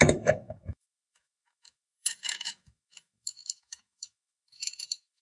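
Small metal parts being handled: a dull knock with some clatter near the start, then three short bursts of light metallic clinks and scrapes about a second apart.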